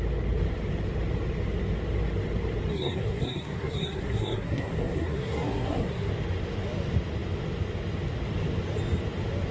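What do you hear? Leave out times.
Steady low rumble inside a parked van's cabin, with a few faint, short high whines from the dog waiting on the seat.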